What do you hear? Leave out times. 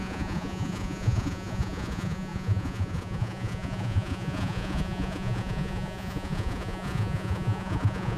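Steady street traffic: car and motorbike engines passing.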